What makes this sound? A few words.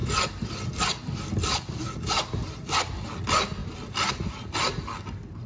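hand saw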